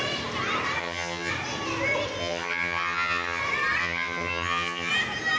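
Many elementary-school children shouting and chattering at play, their high voices overlapping throughout.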